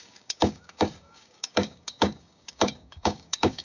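A machete chopping through the bristle ends of a dry babool-grass broom into a wooden log, trimming the broom to length: about eight sharp chops, roughly two a second and unevenly spaced.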